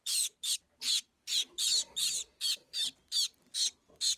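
Gouldian finch nestlings begging: a quick, even run of short, high chirps, about three a second.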